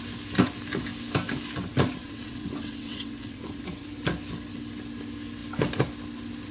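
Chopped onions sizzling in hot oil in a stainless steel Instant Pot insert on sauté mode, while a silicone spatula stirs them and scrapes and taps against the steel pot now and then. A steady low hum runs underneath.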